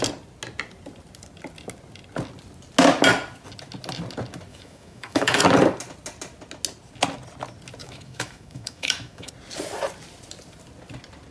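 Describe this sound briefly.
Outboard powerhead crankcase halves being pried apart with a screwdriver.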